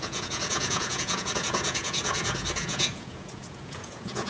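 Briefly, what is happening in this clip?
Paint marker scrubbing back and forth on paper while filling in a solid black area.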